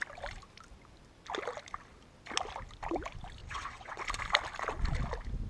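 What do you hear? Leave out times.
A hooked yellow perch thrashing and splashing at the water's surface as it is reeled in beside a kayak: a string of short splashes.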